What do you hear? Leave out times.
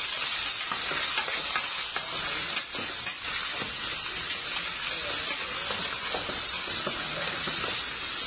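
Chunks of meat sizzling steadily in a large stainless steel pan, with the occasional scrape of a metal spatula as they are stirred.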